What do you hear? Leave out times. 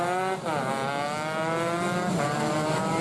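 Several 116cc two-stroke underbone (bebek) race motorcycles running flat out past the track edge, engines overlapping. Their pitch climbs through each gear and drops back at every shift, over and over.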